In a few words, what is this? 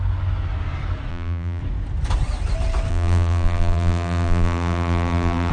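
diesel engine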